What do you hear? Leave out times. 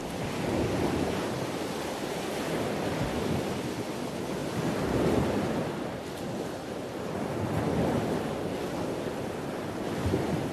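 Small waves breaking and washing up a sand-and-rock shore.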